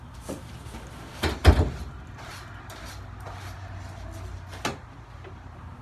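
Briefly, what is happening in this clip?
Scattered knocks and bumps from household things being handled during room cleaning: about six separate knocks.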